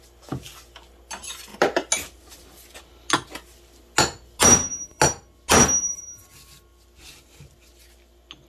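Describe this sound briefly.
Hammer striking a steel punch to drive a bearing out of a snowmobile skid idler wheel hub. There are about eleven sharp metallic blows, each leaving a short high ring.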